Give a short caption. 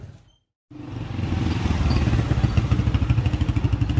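A small motorcycle engine running close by, a steady low putter with a fast pulse.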